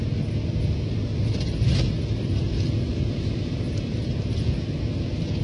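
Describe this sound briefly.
Car engine and road noise heard from inside the cabin while driving: a steady low rumble.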